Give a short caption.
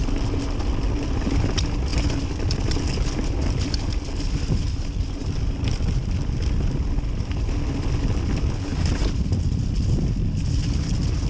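Wind buffeting the microphone and knobbly tyres rumbling over a dirt trail as a Kona Process 153 DL 27.5 mountain bike descends, with frequent clicks and rattles from the bike jolting over roots and stones.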